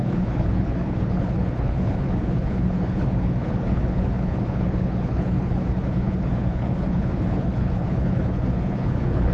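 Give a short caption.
Steady low drone of a car ferry's engines, heard from the open deck while the ship is under way.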